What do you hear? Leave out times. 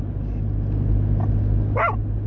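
Car interior noise while driving: a steady engine hum and road rumble heard from inside the cabin, the engine's pitch shifting up and down several times.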